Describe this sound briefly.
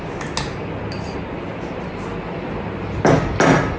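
A wire whisk and spatula clinking against a glass mixing bowl while batter is scraped out.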